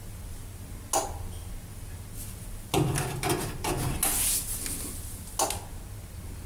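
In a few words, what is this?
heater relay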